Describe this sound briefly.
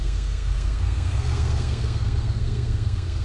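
A Ford 351 Windsor V8 heard from inside the van's cabin through a Flowmaster Delta Flow 50 series muffler, a steady low exhaust rumble.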